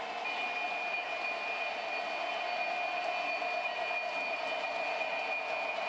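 Electric O-gauge model trains running on three-rail track, a steady rumble of wheels and motors. A high steady whine joins about half a second in and holds to the end.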